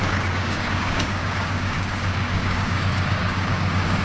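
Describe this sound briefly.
Fendt tractor diesel engines running steadily under field load, with the noise of hay machinery working.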